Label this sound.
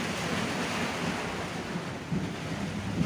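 rain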